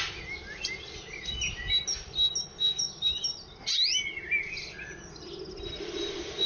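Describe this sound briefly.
Canaries and finches in an aviary chirping and calling, with many short chirps, quick sweeping notes and trills overlapping throughout.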